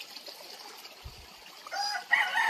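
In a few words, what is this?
rooster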